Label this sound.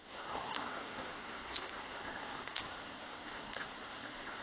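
clock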